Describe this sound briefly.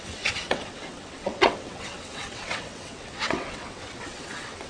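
Stiff photobook pages handled and turned by hand: a few faint, short paper rustles and soft taps spread through the quiet.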